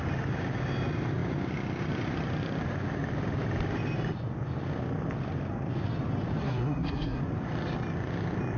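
Steady road traffic noise heard from a moving bike: a dense mix of vehicle engines running close by. A few brief high tones sound about six and a half seconds in.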